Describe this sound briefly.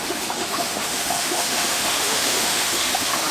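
Battered chicken deep-frying in a vat of hot oil: a steady sizzle, with a couple of light knocks.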